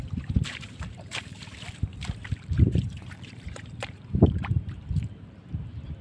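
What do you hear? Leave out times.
Bare feet sloshing and squelching through shallow water over soft mud, in irregular splashes.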